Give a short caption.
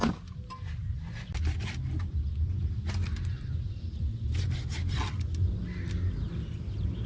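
Chinese cleaver slicing through a fish on a plastic cutting board: many light scraping and cutting sounds.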